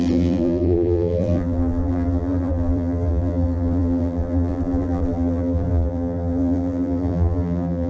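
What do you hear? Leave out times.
Stihl petrol chainsaw cutting through a sycamore log.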